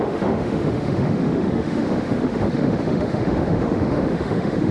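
Wind buffeting the microphone over the steady wash of ocean surf on a sandy beach; the wind rumble drops away sharply near the end, leaving the surf hiss.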